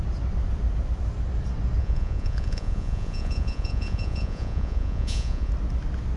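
Tour bus running along the road: a steady low engine and road rumble, heard from inside the bus. About halfway through comes a quick run of about six short high beeps, and a sharp click follows about a second later.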